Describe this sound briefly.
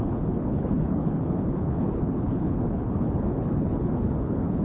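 Steady cabin noise of an airliner in flight, heard from inside the cabin: an even low rumble and rush with no changes.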